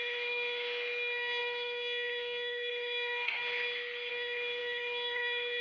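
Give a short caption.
A siren held at one steady pitch, sounding the moment of the proclamation.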